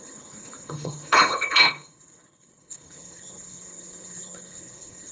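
A ceramic plate knocking and clinking against the rim of a steel stockpot a few times, about a half to one and a half seconds in, as ginger and spices are tipped into the water. A steady high-pitched whine runs underneath.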